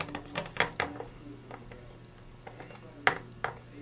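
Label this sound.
toy handling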